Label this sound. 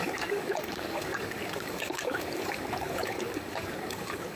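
lapping waves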